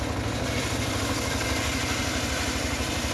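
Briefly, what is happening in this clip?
Engine-driven homemade circular sawmill running steadily, its large blade ripping sengon logs into beams.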